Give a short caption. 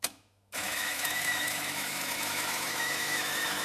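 Rheavendors Cino XS bean-to-cup coffee machine working through a drink cycle.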